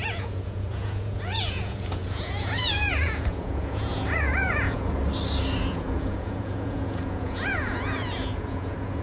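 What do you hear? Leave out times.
Newborn kittens mewing: a string of short, high-pitched cries that rise and fall in pitch, about half a dozen in all, some in quick pairs.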